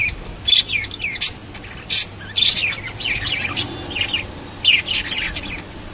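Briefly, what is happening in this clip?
Lovebirds chirping.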